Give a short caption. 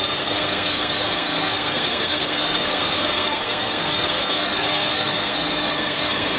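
ABW VGS 70 high-pressure washer running steadily: its pump motor holds a constant high tone under the hiss of the water jet spraying onto a motor scooter.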